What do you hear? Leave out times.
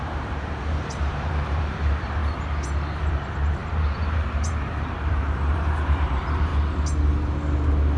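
Outdoor ambience: wind buffeting the microphone as a steady, uneven low rumble, over a hiss of distant road traffic.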